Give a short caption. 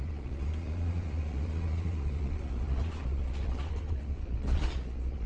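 Volvo B7TL double-decker bus's six-cylinder diesel engine running at speed, heard from inside the lower deck as a steady low drone mixed with road noise.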